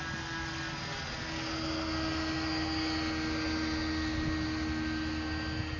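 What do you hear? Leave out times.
Gyrocopter flying overhead with a steady engine-and-propeller drone.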